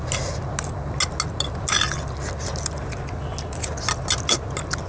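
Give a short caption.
Close-miked eating: a fork clinking and scraping on a plate, with chewing of noodles, in many small irregular clicks. A steady low hum runs underneath.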